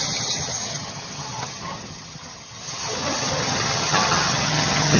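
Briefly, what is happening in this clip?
Oxy-fuel cutting torch hissing steadily as it cuts through thick steel plate.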